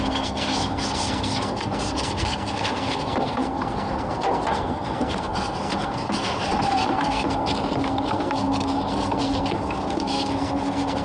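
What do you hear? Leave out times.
A detailing brush scrubbing foam-covered engine-bay surfaces: a steady, wet bristle rubbing with a few sharp clicks scattered through it.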